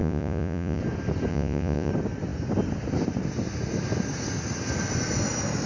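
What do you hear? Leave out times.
Airliner flying low overhead on its landing approach.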